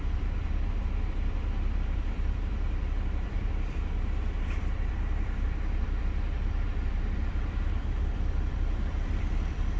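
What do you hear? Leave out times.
Wright StreetLite single-deck bus heard from inside the passenger saloon on the move: a steady low engine and road rumble.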